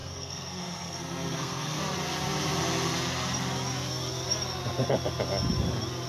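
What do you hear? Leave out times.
Quadcopter drone's propellers buzzing in flight.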